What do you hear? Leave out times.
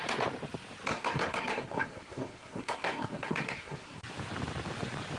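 Bar clamps being set and tightened across edge-joined wooden boards.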